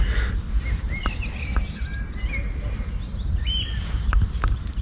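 Small birds chirping over steady wind rumble on the microphone, with a few sharp clicks, the loudest about four seconds in.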